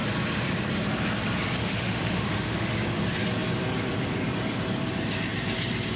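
Diesel freight locomotives working a train past and away, their engines running loud and steady over the rumble of wheels on rail, easing off slightly near the end.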